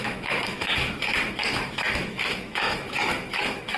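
Playing cards dealt fast into three piles, each card landing with a light snap on the cloth-covered table, about two or three a second in a steady rhythm.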